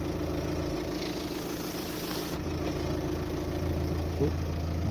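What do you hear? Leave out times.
Car engine idling steadily with the exhaust tailpipe stopped up by a rag, forcing exhaust gas out through the seams of an aftermarket backbox silencer, which leak at front and back.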